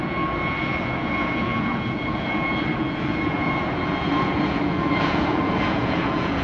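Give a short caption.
Airbus A320neo's CFM LEAP-1A jet engines spooling up on the landing roll.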